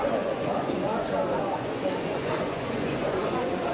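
A man's voice speaking loudly and continuously into a microphone: speech only.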